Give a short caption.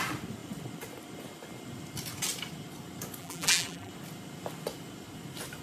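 A few sharp knocks and bumps of things being handled and set down.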